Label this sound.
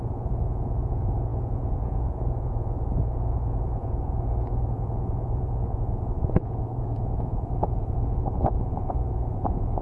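boat engine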